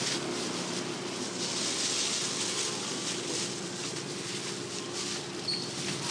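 Plastic-gloved hands rustling and brushing as they lay cabbage and noodles onto spring roll wrappers, in short soft bursts over a steady low hum.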